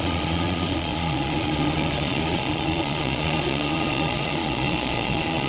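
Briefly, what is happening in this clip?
Freight train's wagons rolling along the track: a steady rumble of wheels on rail with faint, steady high tones over it.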